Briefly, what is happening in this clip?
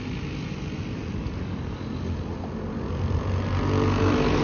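A pack of racing karts' small engines running at full throttle as they lap.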